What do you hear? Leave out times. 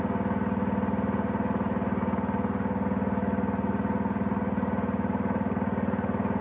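Engine of a small wooden boat running steadily at one unchanging speed.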